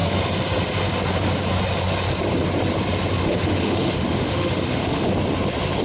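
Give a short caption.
Kubota DC-70 combine harvester's diesel engine running steadily as it cuts rice: a continuous low drone that fades slowly as the machine moves away.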